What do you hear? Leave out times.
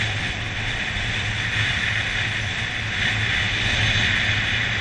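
Skis carving down a groomed piste.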